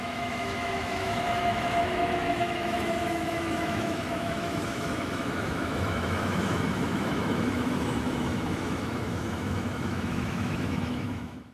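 NSB El 18 electric locomotive hauling passenger coaches past at low speed: a whine of several steady tones over the rumble of wheels on rail. It cuts off suddenly about eleven and a half seconds in.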